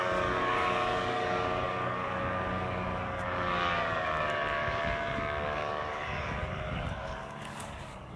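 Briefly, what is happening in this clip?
Paramotor engine and propeller running in flight, its pitch bending up and down as it passes by and the throttle changes.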